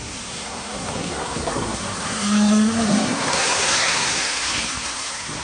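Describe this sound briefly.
Porsche Cayenne S's 4.5-litre V8 engine revving under load as the SUV churns through deep mud, its tyres throwing up and splashing mud.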